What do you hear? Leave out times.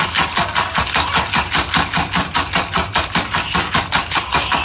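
Small wire whisk beating eggs in a mug.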